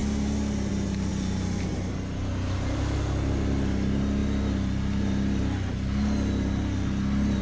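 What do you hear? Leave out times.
Kawasaki KVF 750 Brute Force ATV's V-twin engine running under way on the trail, its note rising and falling with the throttle.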